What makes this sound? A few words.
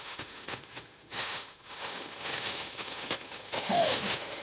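tissue paper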